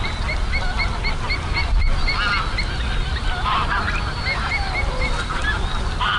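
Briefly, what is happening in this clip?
A large flock of birds calling all at once: a dense chatter of many overlapping calls.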